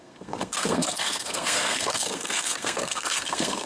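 Corrugated cardboard and styrofoam packing rustling and scraping as a cardboard sleeve holding steel lathe-chuck jaws is handled. Many light clicks run through the rustle. It starts about half a second in.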